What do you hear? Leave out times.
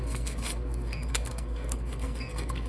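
Paper banknotes and clear vinyl binder pockets being handled: scattered short rustles, crinkles and light clicks as bills are fingered and tucked away and a page is turned, over a steady low hum.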